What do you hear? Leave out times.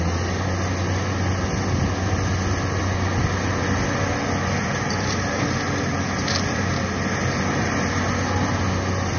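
Caterpillar 320C excavator's diesel engine running steadily with a constant low hum.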